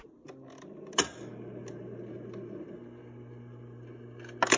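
Refrigerator door ice dispenser running with a steady motor hum after a click. Near the end, a few sharp clinks against a ceramic mug held under the outlet.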